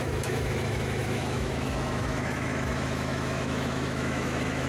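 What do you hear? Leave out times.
Grillo Climber 7.18 ride-on mower's engine running steadily under load as the machine climbs a steep slope.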